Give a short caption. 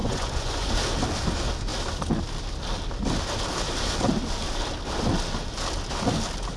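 Heavy rain and strong wind driving against a vehicle close to a tornado: a steady hiss of rain with a deep rumble of wind buffeting the vehicle and microphone.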